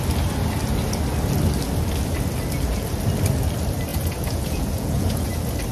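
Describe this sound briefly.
Freezing rain falling steadily, drops ticking sharply and densely on hard surfaces, over a steady low rumble.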